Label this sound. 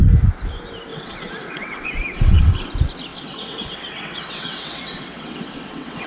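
fishing rod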